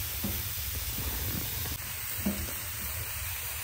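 Washed mushrooms sizzling faintly on the hot top of a wood-burning stove as the heat drives the water out of them, with a couple of soft taps.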